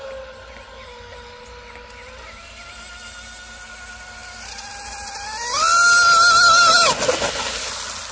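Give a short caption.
High-revving brushless electric motor and propeller of an RC outrigger boat whining at full throttle, a 4480 kV motor meant for 3S being run on a 4S pack.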